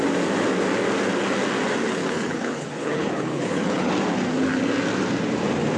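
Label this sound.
race car engine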